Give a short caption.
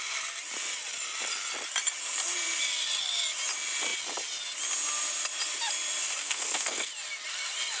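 Handheld electric angle grinder with a thin cut-off disc cutting through a rusty square steel bar.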